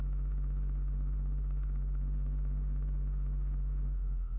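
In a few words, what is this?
boat engine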